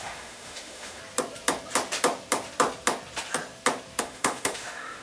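Screwdriver knocking on the metal mounting bracket of a roller shade: about a dozen sharp taps with a short ring, roughly three a second, starting about a second in and stopping near the end.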